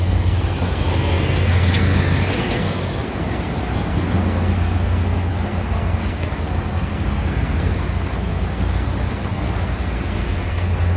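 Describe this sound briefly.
City road traffic: cars and other vehicles running past on a multi-lane street, a steady rumble.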